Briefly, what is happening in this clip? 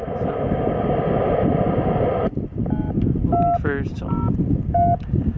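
Receiver audio from a Yaesu FT-897 tuned to a 2-metre repeater linked to an IRLP node.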